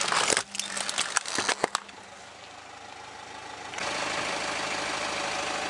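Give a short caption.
Car engine idling while a tyre rolls onto small plastic toys and crushes them, with short bursts of cracking and crunching several times over.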